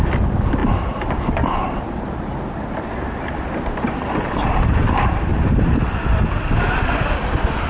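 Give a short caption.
Wind buffeting the microphone.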